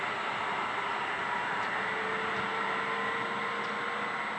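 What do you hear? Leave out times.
Electric multiple unit pulling away and accelerating.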